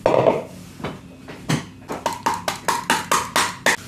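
A spoon scraping and knocking margarine out of a measuring cup into a plastic mixing bowl: one clunk about a quarter second in, then a quick run of taps, about five a second, in the second half.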